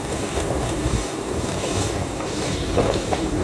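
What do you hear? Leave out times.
Bicycle being ridden along a concrete path.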